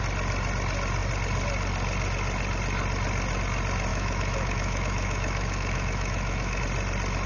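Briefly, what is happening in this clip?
Oliver 1850 tractor's diesel engine running hard under load while it pulls a dead-weight sled, its rear tyres spinning into the dirt.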